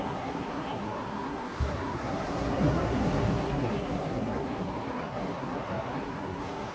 南灣, Hengchun Township - At the beach
At the beach, Sound of the waves, Birds sound
Zoom H2n MS+XY